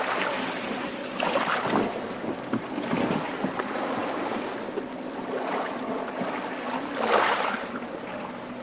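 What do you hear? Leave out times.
Ocean surf.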